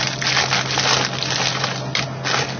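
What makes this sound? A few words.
plastic packaging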